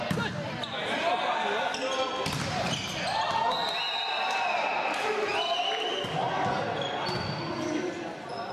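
Volleyball rally in a gym: players and spectators shouting and calling out, with several sharp volleyball hits. Short high squeaks of sneakers on the hardwood court come through in the middle of the rally.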